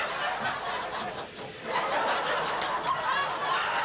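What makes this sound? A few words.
laughter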